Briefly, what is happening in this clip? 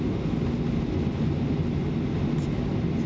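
Cabin noise of a Boeing 737-300 taxiing, heard from inside: the engines running at idle as a steady low drone with a few held low tones.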